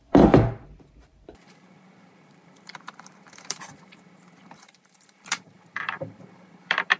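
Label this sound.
kitchen utensils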